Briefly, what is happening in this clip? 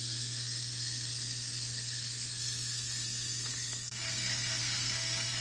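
Lego Technic gear train of about 200 plastic gears and chained differentials, driven by a Power Functions medium motor, running with a steady, smooth whir.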